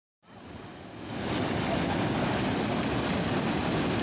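Floodwater pouring over a low concrete check dam and churning in the pool below: a steady rushing that fades in about half a second in and reaches full loudness a second later.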